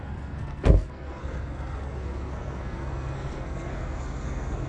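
A car door shutting with a single loud thump about a second in, over the steady low hum of idling vehicle engines.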